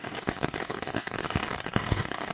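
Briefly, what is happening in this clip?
A long string of firecrackers going off as a continuous, rapid crackle of pops.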